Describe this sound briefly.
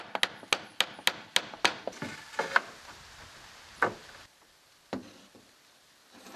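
Hammer blows on wooden boards and trim. Scattered knocks.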